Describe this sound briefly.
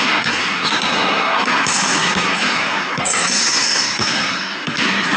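Basketball bouncing on a hardwood gym floor in an irregular run of sharp thuds as players run the court, with a few short high sneaker squeaks.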